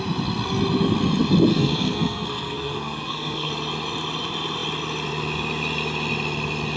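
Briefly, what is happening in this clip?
Kubota M6040SU tractor's four-cylinder diesel engine running steadily while it pulls a rotary tiller through a flooded, muddy paddy, coming closer.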